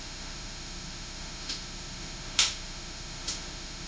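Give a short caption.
Sharp clicks and knocks from working on a Colt Walker percussion revolver during final assembly.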